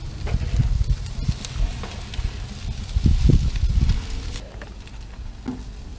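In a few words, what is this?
wind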